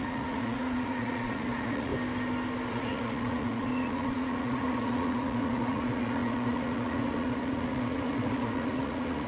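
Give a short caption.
Siemens Charger diesel locomotive's Cummins QSK95 engine running steadily while the locomotive stands still: an even mechanical drone with a strong constant hum that holds the same pitch throughout.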